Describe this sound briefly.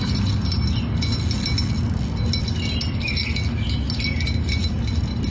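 Light metallic clicking and jingling from a fishing rod and spinning reel as a big carp is played and reeled in.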